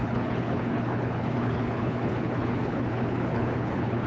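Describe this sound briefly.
Steady hum and rumble of a hydroelectric generator hall, with a low electrical hum throughout, under background voices of a tour group.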